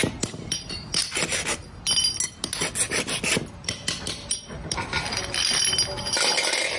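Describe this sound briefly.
Hand file rasping over the edges of cast motorcycle brake shoes to clean off casting flash, in short strokes broken by sharp metallic clinks and knocks as the shoes strike a brick and each other.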